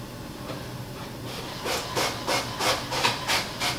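A quick run of soft rubbing strokes, about six a second, starting about one and a half seconds in.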